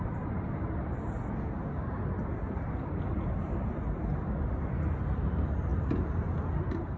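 Steady hum of road traffic from a busy multi-lane road below.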